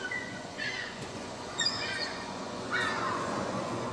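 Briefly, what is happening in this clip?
Audience cheering, with several high-pitched shouts and whoops rising over a steady crowd noise.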